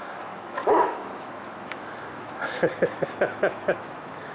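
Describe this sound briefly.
A dog barking.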